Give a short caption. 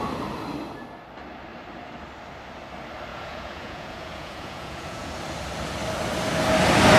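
A freight train passing at speed.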